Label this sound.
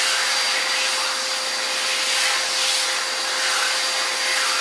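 hand dryer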